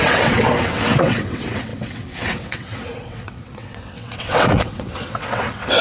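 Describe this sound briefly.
Irregular scrapes, knocks and rustling from someone moving about and handling things under a car, with a few faint muttered sounds.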